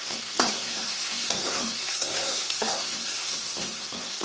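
Ginger-garlic paste and browned onions sizzling in hot oil in a pan while being stirred, the utensil scraping and knocking against the pan about once a second.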